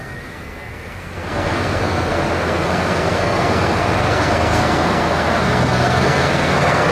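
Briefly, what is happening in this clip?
Mercedes-Benz Unimog trucks' diesel engines running as they crawl over rough off-road ground.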